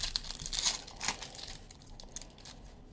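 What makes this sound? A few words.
card wrapper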